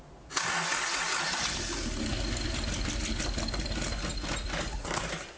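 Toyota 4A-GE twin-cam four-cylinder on side-draft carburettors and a straight-pipe exhaust being started on an engine stand: it cranks and fires, running loud and rough for a few seconds with the throttle worked by hand, then cuts out.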